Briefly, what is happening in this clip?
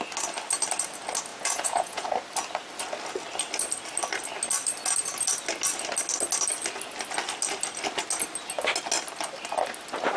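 Doberman pinscher eating dry kibble from a stainless steel bowl.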